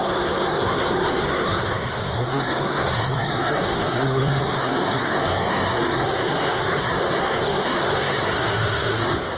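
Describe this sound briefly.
Several pickup truck engines revving and running loud, their pitch rising and falling as they accelerate, with a few bangs from trucks ramming each other.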